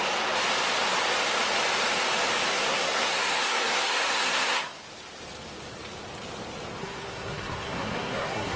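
Water gushing out of the open rear door of a Vactor sewer truck's debris tank and splashing onto the ground as the tank is emptied, a steady loud rush. About four and a half seconds in it drops off sharply to a quieter rush that slowly builds again.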